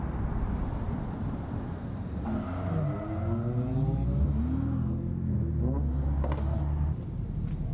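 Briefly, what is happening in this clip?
Car engine and road noise while driving.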